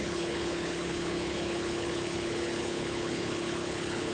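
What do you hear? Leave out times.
Engines running steadily.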